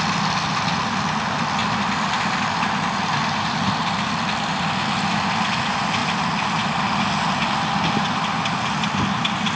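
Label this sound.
combine harvester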